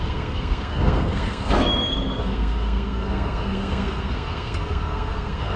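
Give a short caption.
Steady low rumble of a running heavy vehicle.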